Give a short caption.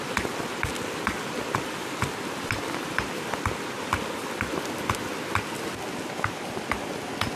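Wood campfire crackling and popping under roasting catfish.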